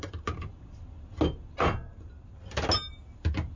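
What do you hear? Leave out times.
Steel combination wrenches being handled, knocking and clinking against each other and the wrench holder in about a dozen irregular sharp hits.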